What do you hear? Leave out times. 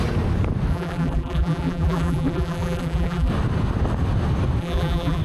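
Steady, loud low rumble of road and wind noise from a car driving at speed, with passing traffic.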